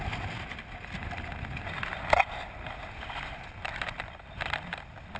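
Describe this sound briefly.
Wind and rushing water from a Swan 45 racing yacht sailing fast in rough sea, heard through an onboard camera, with a low rumble of wind on the microphone and scattered sharp knocks.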